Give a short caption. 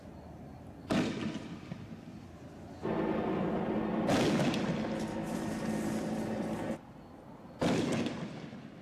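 Loud explosive bangs from street clashes.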